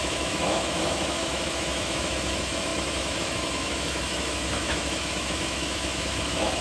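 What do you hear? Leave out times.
An engine-driven machine running steadily.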